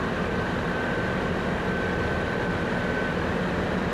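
Steady hum of idling heavy machinery and passing road traffic, with a faint thin high whine that fades out about three seconds in.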